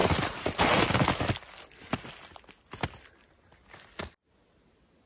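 Footsteps crunching through snow: a few heavy steps, then lighter crunches and clicks. The sound cuts off suddenly just before four and a half seconds in, leaving near silence.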